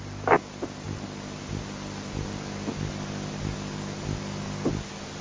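Background noise of an old archive recording: steady hiss and a low mains-type hum, with scattered clicks and pops, the loudest about half a second in.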